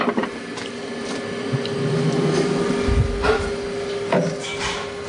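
Knocks and rubbing from handling battery clips and wiring on a wooden bench, over a steady electrical hum that grows stronger about halfway through.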